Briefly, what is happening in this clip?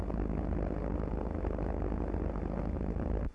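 Hughes H-4 Hercules flying boat's eight Pratt & Whitney R-4360 radial engines running as it moves on the water, a deep steady rumble and drone on an old film soundtrack.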